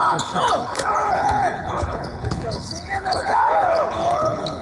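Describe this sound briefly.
A basketball dribbled and bouncing on a gym's hardwood court during play, sharp knocks that echo through the large hall, with voices of players and spectators.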